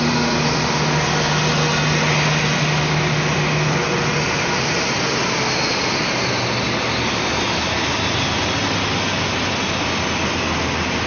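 Jet aircraft engine noise: a loud, steady rushing hiss with a low hum underneath that fades about four seconds in.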